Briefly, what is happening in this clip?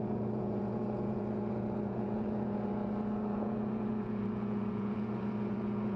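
Powered parachute's engine and propeller running steadily in cruising flight, an even hum at constant pitch.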